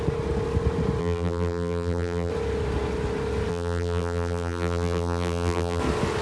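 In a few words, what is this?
outboard motor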